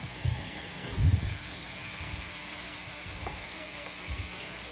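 Chicken sizzling in a hot skillet on a gas burner, a steady faint hiss, with a couple of soft low thumps from the pan being handled.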